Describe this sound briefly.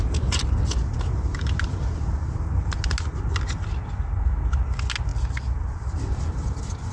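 Small clicks and taps of plastic makeup cases and a pencil being handled.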